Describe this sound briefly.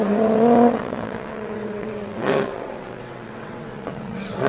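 Supercharged Lamborghini Huracán V10 with an Akrapovic exhaust accelerating hard away, its engine note rising in pitch.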